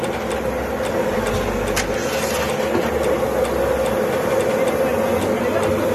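Steady roar with a constant hum from a commercial gas-fired pizza oven running.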